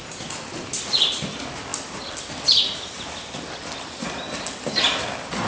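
Soft hoofbeats of a ridden horse trotting on sand arena footing, with a louder breathy rush near the end.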